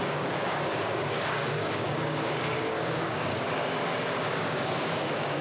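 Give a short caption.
Several semi-late model dirt-track race cars' V8 engines running together on the track, loud and steady with shifting pitch as they go around.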